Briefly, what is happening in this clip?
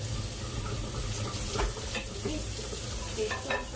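Pots, pans and utensils clattering and knocking over a steady sizzling hiss.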